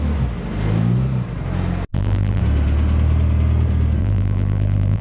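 Ford Escort Mk4 estate's engine running as the car pulls away, its pitch rising and falling with the throttle; after a short break about two seconds in, it settles to a steady idle.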